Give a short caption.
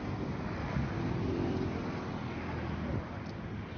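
Steady road traffic noise: motor vehicles running on the road alongside.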